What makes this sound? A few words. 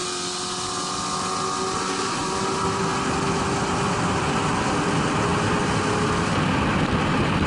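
car engine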